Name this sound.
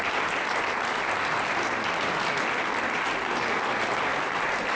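audience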